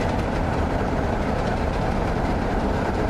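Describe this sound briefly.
Class 33 diesel locomotive's Sulzer eight-cylinder engine running steadily as the locomotive draws slowly away with its train.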